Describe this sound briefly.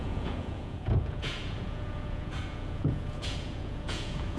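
Inside a Hyundai car's cabin, the idling car makes a steady low hum. Over it come a few heavy thumps as the trunk lid and a rear door are shut.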